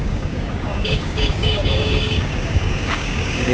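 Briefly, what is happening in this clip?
Outdoor road ambience: a vehicle running.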